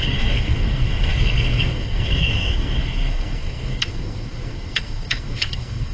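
Onboard ride on a four-seat chairlift: a steady low rumble of wind and chair travel, with a faint high squeaking for the first half and four sharp clicks close together near the end.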